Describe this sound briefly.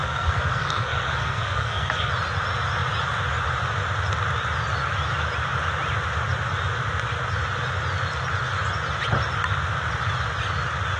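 Outdoor ambience at a tree-top nest.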